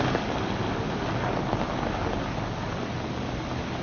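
Steady hiss of rain and car tyres on a wet road, slowly fading as a BMW Alpina B12 saloon drives away. No clear engine note is heard.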